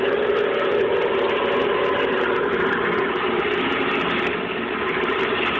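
Wood lathe running steadily with a wooden spindle spinning, a hand turning chisel held against it on the tool rest, giving a constant hum with scraping noise on top.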